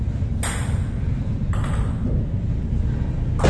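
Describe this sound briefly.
Table tennis ball clicking off bats and the table: two single clicks.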